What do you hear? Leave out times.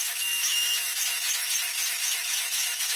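Hydraulic forging press running: a steady mechanical whine and hiss from its pump.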